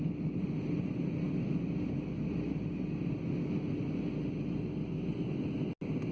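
Steady cabin noise of a jet airliner in descent: engine drone and the rush of airflow, with a steady low hum. The sound cuts out for a split second about five and a half seconds in.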